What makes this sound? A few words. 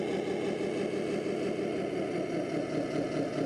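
RC truck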